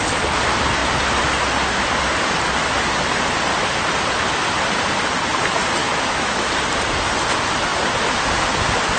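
Steady rush of a rocky trout stream, its current running over rocks.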